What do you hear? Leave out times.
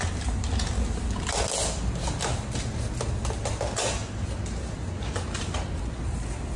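Plastic magnetic building tiles clicking and clacking as they snap together and are picked out of their box, in irregular sharp clicks over a steady low hum.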